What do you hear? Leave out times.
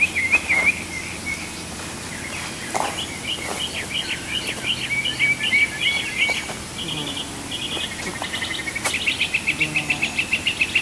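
Songbirds singing in the trees, a mix of chirps and warbled phrases.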